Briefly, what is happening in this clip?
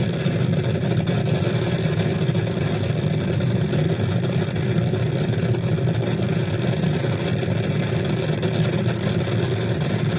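Steady engine drone with a layer of hiss and some steady hum tones.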